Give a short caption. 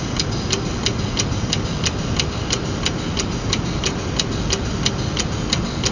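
Brass mechanical clock movement ticking steadily, its escapement giving short, evenly spaced ticks over a steady low background noise.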